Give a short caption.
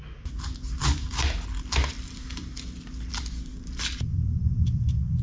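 A knife cutting through a pineapple on a plastic tray.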